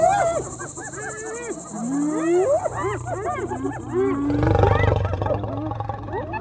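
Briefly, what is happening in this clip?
Lions snarling and growling over a kill amid many short rising and falling whooping calls of spotted hyenas.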